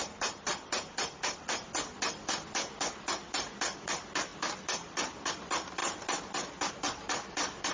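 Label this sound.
hammer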